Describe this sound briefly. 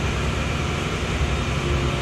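A fishing boat's engine running with a steady low drone.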